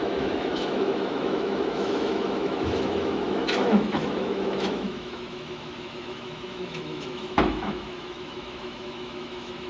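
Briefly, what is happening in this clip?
LeBlond gap bed engine lathe's headstock gearing and spindle running with a steady gear whine.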